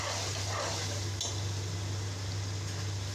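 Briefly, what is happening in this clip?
A metal spatula stirs and scrapes masala and mutton around an aluminium pot in sizzling oil.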